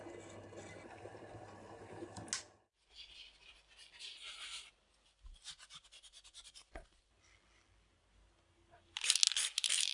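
Short bursts of brush scrubbing while the radio's buttons and shoulder strap are being cleaned, the longest and loudest stretch coming near the end. A steady hum in the first few seconds cuts off abruptly.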